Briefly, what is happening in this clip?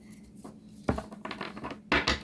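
Pokémon booster pack and trading cards being handled.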